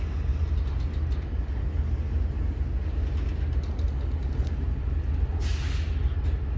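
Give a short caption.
Indian Railways sleeper-class passenger coaches rolling past, a steady low rumble of wheels on rail.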